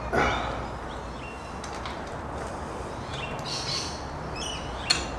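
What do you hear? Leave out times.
Scattered metallic clicks and clinks of a motorcycle passenger floorboard, its mounting bracket and pivot pin being handled and knocked together while trying to line the floorboard up and push the pin through against spring-loaded detent balls.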